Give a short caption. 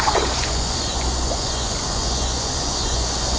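Steady chirring of crickets and other insects at dusk.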